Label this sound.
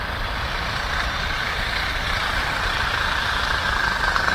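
traffic ambience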